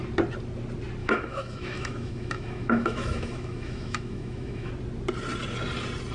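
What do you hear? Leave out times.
Banana bread batter being poured from a stainless steel mixing bowl into a baking pan. The metal bowl gives a few sharp knocks and clinks.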